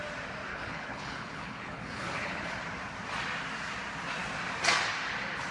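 Ice hockey play on a rink: skate blades scraping the ice and sticks working the puck, with one sharp crack about four and a half seconds in.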